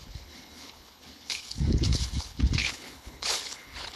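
Footsteps on grass strewn with dry fallen leaves: a few irregular soft thuds with brief leaf rustles, the heaviest steps about two seconds in.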